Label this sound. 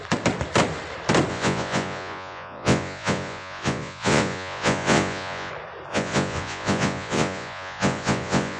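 fireworks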